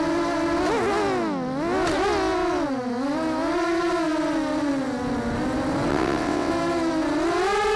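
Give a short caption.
Brushless motors and propellers of a 200mm FPV quadcopter whining, heard up close from a camera mounted on the frame, with airflow noise underneath.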